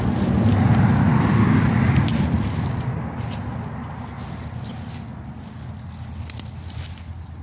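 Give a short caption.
Road traffic.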